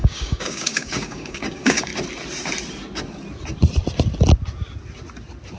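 Footfalls and handling noise from a phone being carried while walking over carpet, with a rustle about one and a half seconds in and a cluster of louder thumps about three and a half seconds in.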